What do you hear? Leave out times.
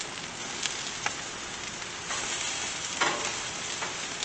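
Marinated snapper fillets sizzling on a hot gas-grill grate as they are turned with metal tongs, with a few light clicks and scrapes of the tongs on the grate.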